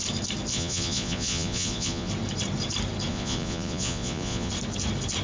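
Kitchen knife cutting and scraping at a raw herring on a plastic cutting board: a quick run of short crisp scratchy crunches, thick at first and thinning out about halfway through.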